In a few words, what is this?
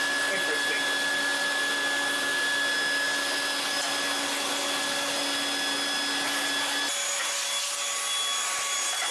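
shop vac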